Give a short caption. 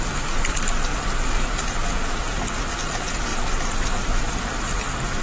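Underwater sea ambience: a steady crackle of scattered faint clicks over a low rumble of moving water.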